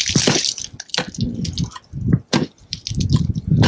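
Pickaxe chipping into clean ground ice in a frozen permafrost face: a string of irregular sharp strikes and crunches as ice chips and slabs break away.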